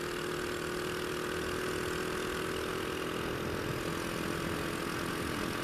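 A Honda Astrea Grand's small four-stroke single-cylinder engine running steadily while the motorcycle is ridden, heard through a stock, un-gutted Honda Absolute Revo muffler. The engine note eases slightly lower near the end.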